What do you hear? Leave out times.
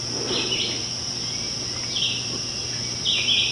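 Steady high-pitched insect trill.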